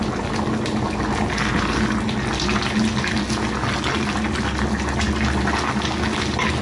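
A pot of beef and French-bean stew bubbling at a simmer, with many small pops, as a spatula stirs through it. A low steady hum runs underneath.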